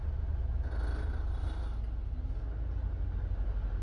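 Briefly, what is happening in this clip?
A London double-decker bus driving, heard from inside on its upper deck: a steady deep rumble of engine and road.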